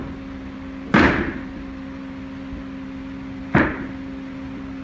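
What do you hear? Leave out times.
Three sharp knocks on wood.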